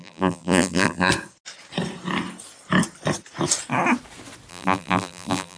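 Pigs grunting: a run of short, irregular grunts, two to four a second.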